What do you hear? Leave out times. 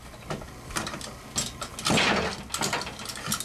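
Hand-operated ratchet hoist clicking in short, irregular strokes as it lifts an ATV.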